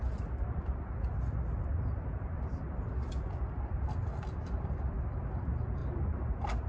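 Wind buffeting the microphone in a low, uneven rumble, with scattered sharp clicks and ticks throughout.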